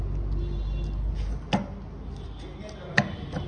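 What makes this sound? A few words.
transmission gears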